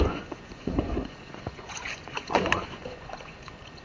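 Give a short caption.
Kayak paddle strokes.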